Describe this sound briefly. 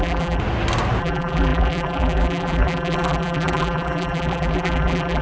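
Construction site machinery: a steady low engine rumble with scattered sharp knocks of steel work.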